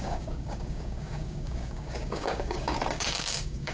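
Cardboard box and small parts being handled: scattered rustles and clicks, with a sharp click about two and a half seconds in and a louder rustle of cardboard a little after three seconds.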